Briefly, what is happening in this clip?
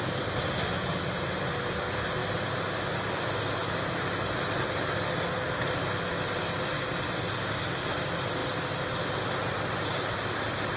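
Wood grinder and excavator running steadily while chipping storm-felled trees and limbs into mulch.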